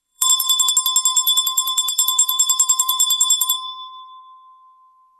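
A small bell rung close to the microphone, struck in a quick, even run of many rapid strokes for about three seconds. The strokes then stop and a high, clear ring fades away.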